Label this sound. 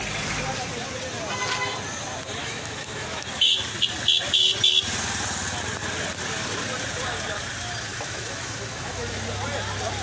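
car horn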